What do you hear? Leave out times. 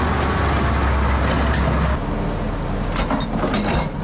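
Heavy diesel engines of a Cat D7 bulldozer and a tracked excavator running hard under load.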